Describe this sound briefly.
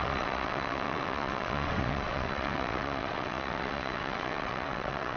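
Jet airliner engine noise, a steady rumble that swells slightly and eases off.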